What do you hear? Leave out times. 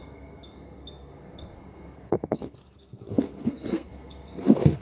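An otter snuffling at close range with its nose against the phone.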